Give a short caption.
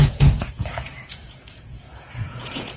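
Plastic fidget toys being handled and set down.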